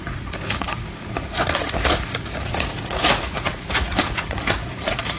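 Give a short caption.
Cardboard box and packaging of a Yu-Gi-Oh! structure deck being opened and handled by hand: a string of short crinkles, scrapes and clicks, a few louder ones along the way.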